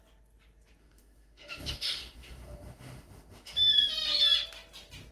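Cockatiel calling: a short squawky chirp about one and a half seconds in, then a louder run of high, quick chirps about three and a half seconds in, with faint clicks in between.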